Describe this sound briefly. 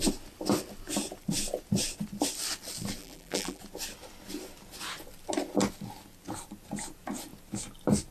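Rustling, crinkling handling noise of a rag and rubber-gloved hands rubbing stain onto the wooden crank knob of a hand-cranked pencil sharpener, in quick irregular strokes.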